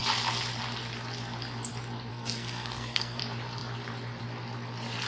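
Prawns coated in crushed rice flakes deep-frying in hot oil: a steady sizzle with scattered crackles and pops, over a low steady hum.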